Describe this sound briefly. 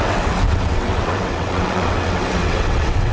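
Train passing close by at speed: a loud, steady rush of wheels on rail over a deep rumble.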